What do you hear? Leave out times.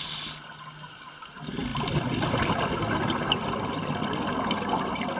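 Scuba diver breathing through a regulator.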